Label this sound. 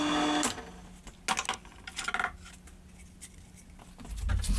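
power tools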